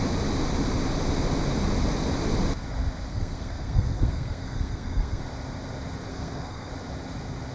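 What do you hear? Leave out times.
Steady rushing of water from a fire hydrant sheared off at its base, gushing high into the air and flooding the road.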